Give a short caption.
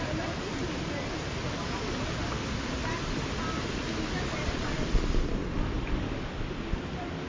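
Steady rushing noise.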